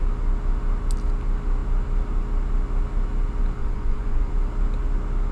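Room tone: a steady low hum under faint hiss, with a single sharp mouse click about a second in.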